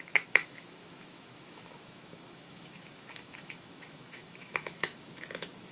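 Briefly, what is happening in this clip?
A black-and-white cat crunching dry kibble.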